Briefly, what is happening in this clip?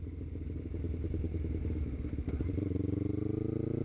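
Kawasaki Ninja 250's parallel-twin engine accelerating.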